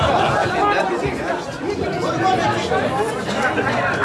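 Many overlapping voices of spectators chattering and calling out at once.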